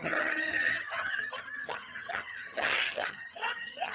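Excited crowd voices, with short repeated yelps and laughs, and one sharp smack-like crack about two and a half seconds in.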